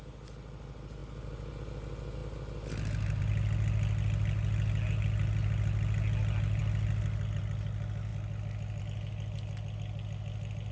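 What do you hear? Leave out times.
BMW E92 M3's 4.0-litre V8 idling through an Armytrix valved exhaust with the valves open.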